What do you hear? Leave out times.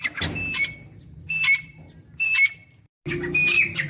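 Grey francolin calling: loud, shrill, high-pitched notes repeated over and over.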